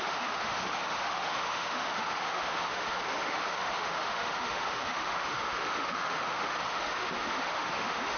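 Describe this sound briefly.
Shallow creek running steadily over rocks and stones in a riffle.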